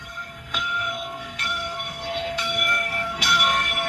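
Steam locomotive's bell ringing, struck about once a second with each strike ringing on, growing louder as the engine approaches.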